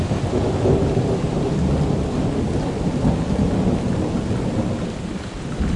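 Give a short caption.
Thunderstorm.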